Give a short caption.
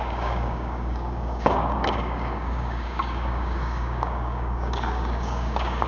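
Hockey skates scraping and carving on the ice, with sharp clacks of sticks and puck scattered throughout.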